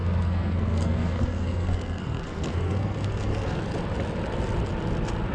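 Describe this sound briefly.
Mototec 600W electric skateboard riding over rough asphalt: a steady rumble from its airless rubber tyres on the road, with a faint motor whine that drifts up and down in pitch as the speed changes.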